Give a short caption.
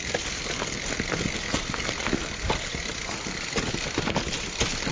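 Mountain bike rolling down a rough singletrack over dry leaves and dirt: steady tyre and trail noise with the bike clattering through many small knocks.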